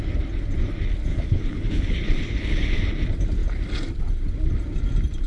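Wind buffeting a helmet camera's microphone over the rumble and rattle of a downhill mountain bike riding fast over rocky ground, with a hiss for about a second partway through and a sharp knock about four seconds in.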